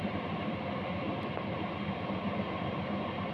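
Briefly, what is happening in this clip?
Steady low rumbling background noise with a faint hum.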